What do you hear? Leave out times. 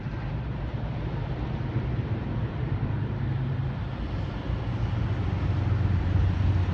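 Diesel locomotive engine, a 42 class, droning steadily and growing louder as it approaches.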